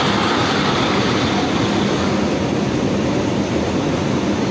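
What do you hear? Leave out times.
Loud, steady running noise of industrial laundry machinery.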